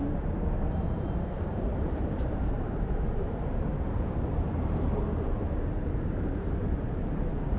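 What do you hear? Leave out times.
Steady road traffic on a busy city street.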